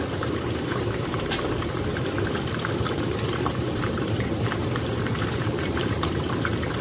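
Fish pieces frying in hot oil in a pan: a steady bubbling with faint small crackles.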